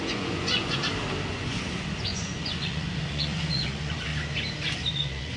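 Common hill myna giving a scattering of short, high chirps and clicks, over a steady low rumble.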